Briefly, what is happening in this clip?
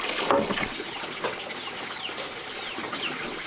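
Running water flowing steadily.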